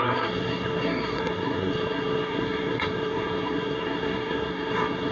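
A spoon clicking against a small plastic bowl as custard powder is mixed into cold milk: one sharp click just after the start and two faint taps later, over a steady low hum.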